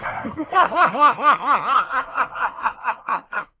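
A person laughing: a long run of rapid "ha-ha-ha" bursts, about four or five a second, that slowly fade and cut off just before the end.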